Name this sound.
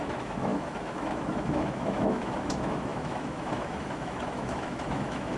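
thunderstorm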